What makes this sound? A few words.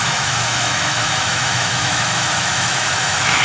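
electric drill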